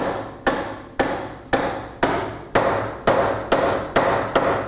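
Hammer striking a tubular drift to drive the main ball bearing onto an Austin-Healey gearbox input shaft: about a dozen steady blows, roughly two a second, each ringing out. The blows stop near the end and the last ring fades.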